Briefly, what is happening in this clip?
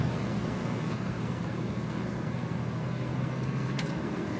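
A car's engine and road noise, heard from inside the cabin while driving.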